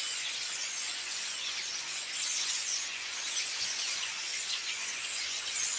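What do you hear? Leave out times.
Dense chorus of many small birds in a flock, chattering and twittering all at once: a constant mass of high chirps and squeaks.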